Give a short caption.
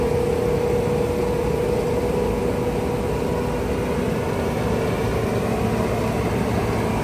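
Diesel harvest machinery running steadily under constant load, a heavy engine with a steady hum.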